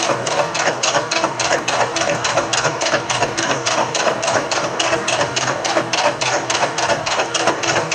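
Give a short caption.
Electric sewing machine running steadily, its needle clattering in a rapid even rhythm as it stitches a fabric tie down.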